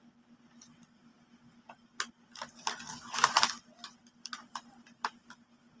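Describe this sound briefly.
Crinkling of a foil-lined plastic snack bag of toasted bread crisps as it is handled and opened, in several bursts.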